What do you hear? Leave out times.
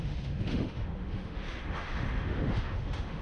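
Wind buffeting the microphone of a camera on a bicycle being ridden fast, with a steady low rumble and frequent knocks and rattles from the bike running over the road surface.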